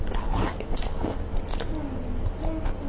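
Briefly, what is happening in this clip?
Close-up eating sounds of biting into and chewing a flaky filled pastry, with many irregular sharp clicks of the crisp crust breaking.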